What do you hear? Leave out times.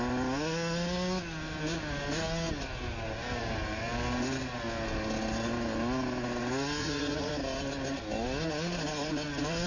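Kawasaki KX125 two-stroke single-cylinder dirt bike engine being ridden hard: revs climbing and dropping over and over as the throttle is opened and closed and the gears are shifted.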